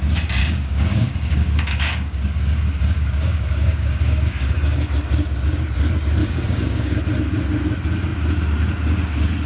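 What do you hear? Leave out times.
Box Chevy Caprice's engine running with a steady, deep rumble as the car is moved off the trailer.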